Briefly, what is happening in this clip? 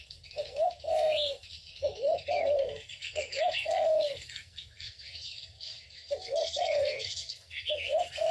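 Aviary birds.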